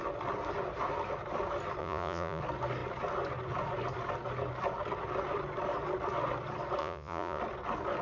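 Spatula stirring a bowl of liquid homemade soap mixture of used frying oil and lye with added salt: steady swishing and sloshing of the liquid against the sides of the plastic bowl.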